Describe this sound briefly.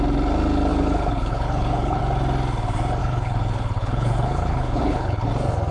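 Motorcycle engine running at idle with a pulsing beat, its revs rising and falling slightly.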